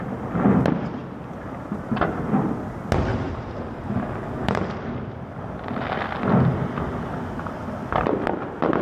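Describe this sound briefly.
Aerial fireworks going off.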